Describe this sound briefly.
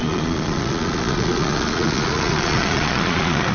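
Old trucks driving past with their engines running.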